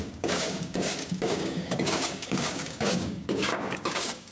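A hammer striking a car's sheet-steel floor pan, bashing dents back down into shape: a series of sharp metallic knocks, about two to three a second and slightly irregular.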